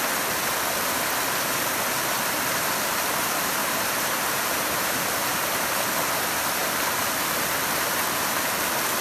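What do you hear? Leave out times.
Silt-laden glacial meltwater river rushing and churning over boulders in a steady, unbroken rush of water.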